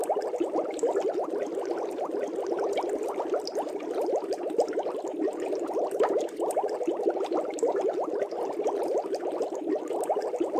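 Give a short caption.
Aquarium water bubbling steadily: a dense, unbroken stream of small bubbles with a fine crackle.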